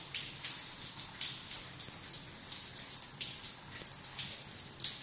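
Water from a burst pipe running down from the opened ceiling and splashing onto the floor: a steady hiss with irregular louder drops and splashes.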